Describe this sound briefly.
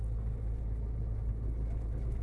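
Heavy truck's diesel engine and road noise heard inside the cab while driving, a low drone over steady rumble.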